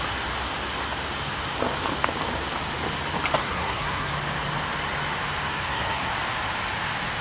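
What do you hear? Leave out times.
Steady outdoor background noise, a low hum and hiss.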